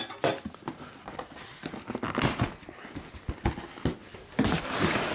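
Cardboard box being opened by hand: the flaps are folded back with scattered knocks and taps of cardboard, then a steady rustle of cardboard and paper from a little before the end.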